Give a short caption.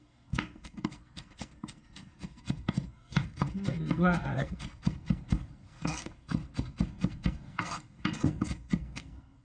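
A large kitchen knife chopping fast on a cutting board, mincing onions.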